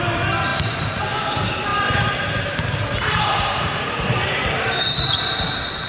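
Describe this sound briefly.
Basketball game sounds on a hardwood court in a large hall: the ball bouncing, short high squeaks at intervals, and the indistinct voices of players and spectators throughout.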